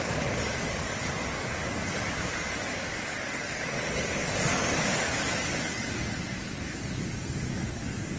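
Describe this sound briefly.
Sea surf.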